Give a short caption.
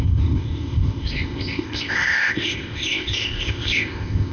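Birds calling outdoors: loud, harsh calls come singly or in short runs several times, over fainter higher chirps and trills, with a low rumble underneath.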